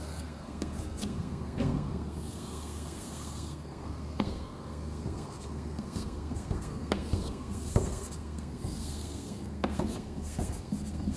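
Chalk being drawn across a chalkboard: a series of scratchy strokes and light taps as curved lines are drawn, over a low steady hum.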